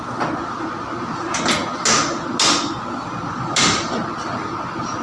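Hard clacks of a track spotlight's fitting being handled on its ceiling track: three sharp knocks with a short ring, the second about half a second after the first and the third about a second later, among lighter clicks.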